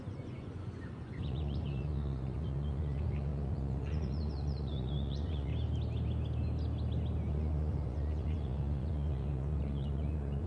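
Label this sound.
wading splashes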